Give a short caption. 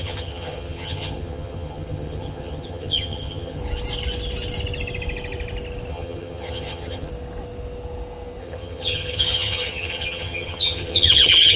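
Birds chirping and chattering in the bush.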